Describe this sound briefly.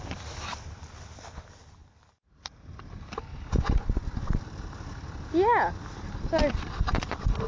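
Handheld camera being handled and fumbled, with several loud knocks and thumps on the microphone, following a moment of near silence where the video cuts.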